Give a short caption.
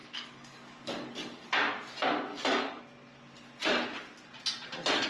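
Expanded-metal mesh guard panel clanking and rattling against the pump unit's steel frame as it is fitted back into place: a string of irregular sharp knocks, some close together.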